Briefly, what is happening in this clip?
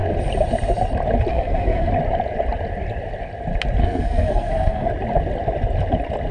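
Underwater bubbling and gurgling from scuba divers breathing through their regulators.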